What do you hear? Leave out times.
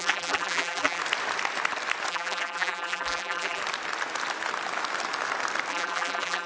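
Audience applauding, many hands clapping.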